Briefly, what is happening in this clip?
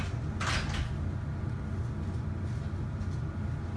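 Pneumatic sliding passenger doors of a 415-series electric train closing.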